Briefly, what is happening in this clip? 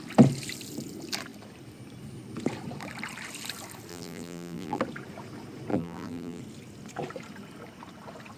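Paddle strokes from a homemade bamboo paddle with a lashed-on blade working a small boat through calm water.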